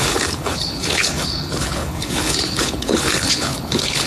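Green textured slime squeezed and torn apart by hand, making irregular crackling and crunching, with a few louder crackles about a second in, near three seconds and near the end.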